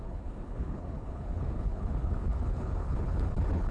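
Wind rushing over the helmet or bike-mounted microphone of a sport motorcycle at highway speed, a loud, steady low roar with the bike's engine and road noise underneath. It dips slightly about half a second in, then builds again.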